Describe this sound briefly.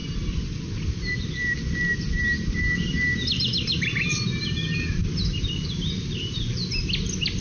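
Wild birds chirping and singing.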